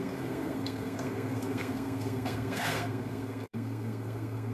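Dough balls deep-frying in hot oil: a soft bubbling sizzle with scattered small crackles over a steady low hum, and one short loud hiss about three seconds in.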